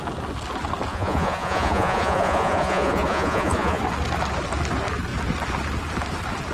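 Wind buffeting the microphone with a heavy low rumble, mixed with many small clicks and crunches; it swells a little about one and a half seconds in.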